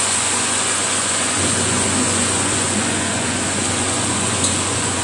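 Kitchen cooker hood extractor fan running with a steady hum and hiss, and a single click, the hood's control button being pressed, about four and a half seconds in.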